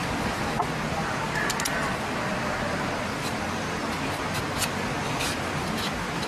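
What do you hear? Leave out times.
A large knife scraping the skin off a raw carrot: a few short, crisp scrapes and clicks.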